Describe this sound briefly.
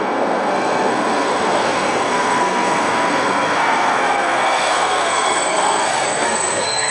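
Newark Light Rail car (Kinki Sharyo LRV) pulling into an underground station. Its rumble grows louder as it approaches and runs along the platform, with a whine that falls in pitch as it slows.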